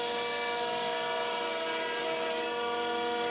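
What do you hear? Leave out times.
CNC router spindle cutting through an MDF sheet: a steady, high-pitched whine with a hiss of cutting noise.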